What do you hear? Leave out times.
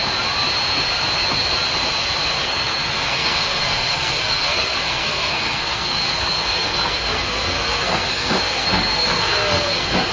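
Narrow-gauge steam locomotive D&RGW 491, a K-37 Mikado, approaching under steam: a steady hiss of steam.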